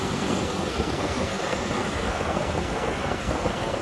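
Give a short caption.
Steady city street traffic noise: vehicles running and passing.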